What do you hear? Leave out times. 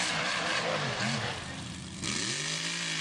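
Mega truck engine revving hard, its pitch climbing and falling again and again as the throttle is worked around a dirt course, over a steady rushing noise.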